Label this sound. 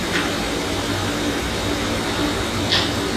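room noise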